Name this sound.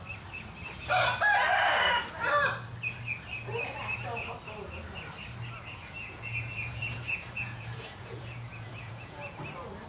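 rooster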